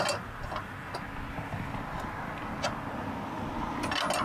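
Metal clinks and clicks of a steel handle wrench working the strut-tension nut on a Hensley Arrow weight-distribution hitch as it gets its final half turn of tightening. There is a cluster of clinks at the start, a few light ticks between, and another cluster near the end, over a steady low rumble.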